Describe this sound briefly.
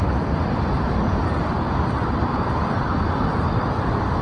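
Steady city street ambience: an even low rumble with no distinct events standing out.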